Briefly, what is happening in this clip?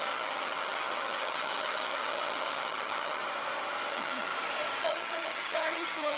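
Handheld hair dryer running steadily at close range, blowing hot air onto wax crayons to melt them.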